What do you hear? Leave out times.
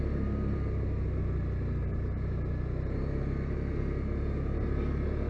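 Can-Am Outlander 570 ATV's V-twin engine running steadily under way.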